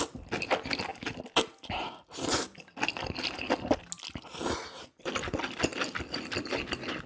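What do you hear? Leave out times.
Close-miked slurping of thick, sauce-coated kalguksu noodles with wet chewing, in long stretches broken by short pauses.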